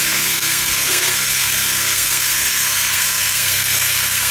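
Pig head roasting in a hot metal roasting pan, its fat sizzling with a steady hiss over a low, even hum.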